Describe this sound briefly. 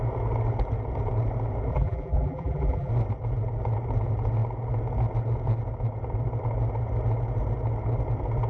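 Loud, steady wind noise buffeting a handlebar-mounted GoPro Hero 4 on a moving bicycle, a deep fluctuating rumble mixed with tyre and road vibration from the path.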